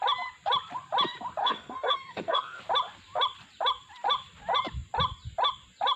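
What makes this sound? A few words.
waterhen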